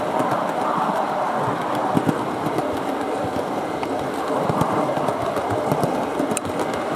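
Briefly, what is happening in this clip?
Heljan O gauge Class 37 model diesel locomotive running along the track: a steady rolling rumble of wheels on rail with scattered sharp clicks.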